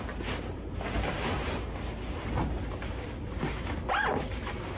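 Soft rustling of a nylon puffer vest's fabric, with a brief louder sound about four seconds in.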